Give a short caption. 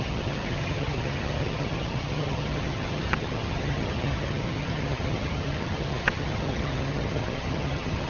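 Steady rush of a river's flowing water and a small waterfall, an even noise at a constant level.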